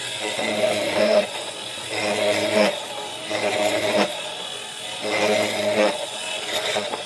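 Power tool motor working a log, running in repeated spells of about a second, its pitch steady within each spell and dropping away between them.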